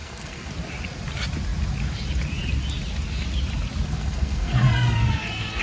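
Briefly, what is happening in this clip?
An animal's mewing cries, three of them, each falling in pitch.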